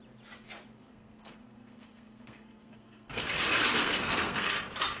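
Metal motorcycle scissor lift scraping and rattling loudly for about two seconds as it is pulled out across the concrete floor from under the lowered bike. This follows a few light clicks from the lift as it is let down.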